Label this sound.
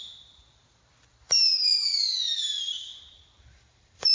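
firework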